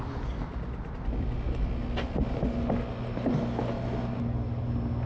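A steady low machine hum, with a few sharp clicks and knocks between about two and three and a half seconds in.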